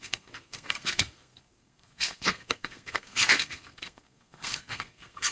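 Paper pages of a paperback book being flipped quickly by hand, in three runs of rapid rustling flicks with short pauses between.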